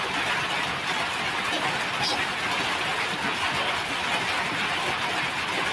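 Steady background hiss with no speech, and one faint click about two seconds in.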